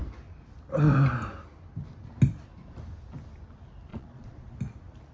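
Two knocks in quick succession near the start, then a short groan from a man about half a second in, followed by a few light clicks of a metal fork against a ceramic bowl.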